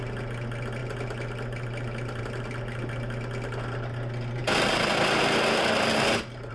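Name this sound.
drill press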